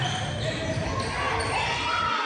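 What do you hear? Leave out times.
A basketball being dribbled on a hardwood gym court, with shouting voices echoing through the large hall.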